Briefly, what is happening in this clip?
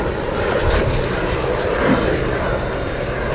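Engine drone of a low-flying aircraft passing overhead, steady and low, over wind on the microphone.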